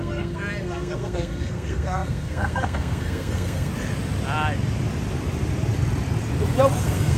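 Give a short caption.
Street traffic.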